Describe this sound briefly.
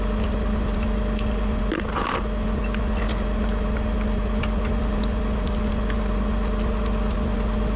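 Bucket truck engine idling steadily with a constant low hum, under a few sharp knocks and light clicks from handwork at an aerial fiber splice enclosure.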